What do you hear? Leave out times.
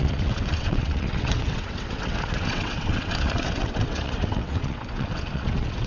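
Mountain bike descending a dirt trail, heard from a handlebar camera: wind buffeting the microphone over a steady low rumble of the tyres rolling on dirt and stones, with frequent knocks and rattles from the Mongoose Teocali full-suspension bike over the bumps.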